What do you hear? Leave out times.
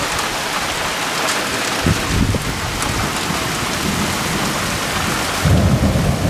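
Heavy rain pouring steadily, with thunder.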